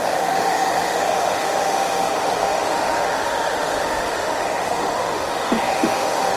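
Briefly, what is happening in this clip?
Handheld hair dryer running steadily on its heat setting.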